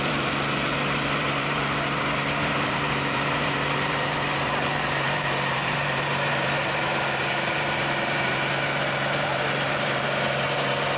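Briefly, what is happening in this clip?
John Deere diesel farm tractor pulling a weight-transfer sled under full load, its engine held at a steady high speed.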